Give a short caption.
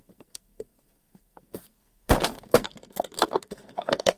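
Packaging of a cardboard toy advent calendar being torn open in three bursts of tearing and crinkling, with small sharp taps and clicks of toy handling in between.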